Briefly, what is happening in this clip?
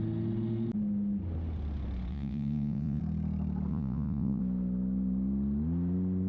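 Can-Am Maverick X3 Turbo side-by-side's turbocharged three-cylinder engine running at road speed, heard from the cab. Its pitch rises and falls with the throttle, and the sound changes abruptly several times.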